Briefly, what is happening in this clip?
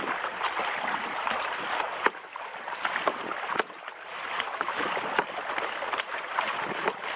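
Water splashing and sloshing around a kayak under way, with frequent short splashes and knocks from the paddling.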